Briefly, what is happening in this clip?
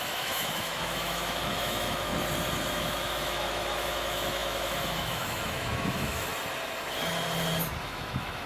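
2001 GMC C7500 digger derrick truck running, with a steady whine from the hydraulics over the engine as the boom is raised and extended.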